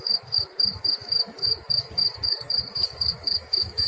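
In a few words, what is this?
cricket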